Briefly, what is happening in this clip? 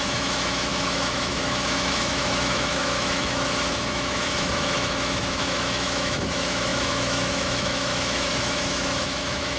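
Truck-mounted hydroseeder's engine running steadily to drive the slurry pump, with a steady hiss of mulch slurry spraying from the hose.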